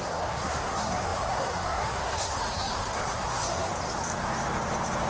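Steady hiss of a trail camera's microphone in open woods, with scattered faint, short high-pitched ticks or chirps.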